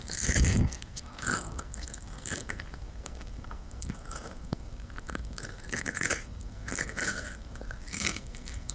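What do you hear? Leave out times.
Close-up chewing and crunching of a crunchy snack, in bursts of crackly bites and chews with quieter gaps between.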